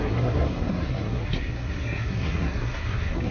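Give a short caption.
Wind buffeting the microphone of a camera riding on a moving mountain bike, a steady low rumble with small clicks and rattles from the bike over the ground.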